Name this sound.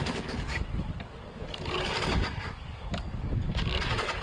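lawnmower engine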